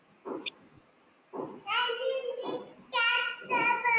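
A high-pitched voice, like a child's, starts about a second in and makes several drawn-out utterances with long, steady-pitched stretches. These run to the end.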